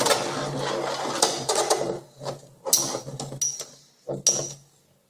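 Two metal-wheeled Beyblade spinning tops whirring across a plastic stadium floor, with several sharp clacks as they collide. The whir fades away near the end.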